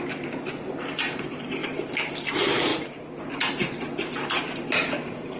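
A person slurping rice noodles from a bowl of soup, with one longer slurp about two seconds in and short clicks and smacks of eating in between.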